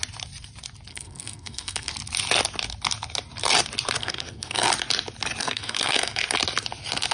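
Foil Pokémon booster pack being crinkled and torn open by hand, an irregular run of crackles and rips that grows louder in the second half.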